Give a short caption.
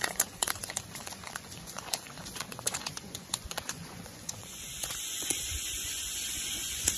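Foil sachet of instant soup crinkling as it is torn and emptied into a pot, a run of small crackles and ticks.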